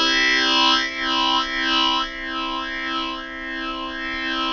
Vermont St, Oakland, CA, USA - Basement Frog Harmonica
Used a Tascam DR40 and played a harmonica as I imagine a frog would
10 October 2018, 14:24